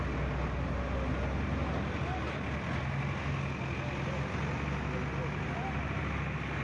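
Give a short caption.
A heavy vehicle engine running steadily, under a constant hiss, with people talking in the background.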